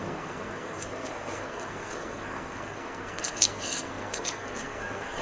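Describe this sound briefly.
Metal spatula cutting through a bread omelette and scraping and clicking against a stainless-steel plate.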